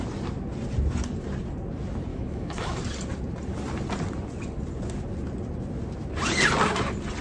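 Body bag rustling as it is unfolded and shaken open, in short bursts, loudest about six seconds in.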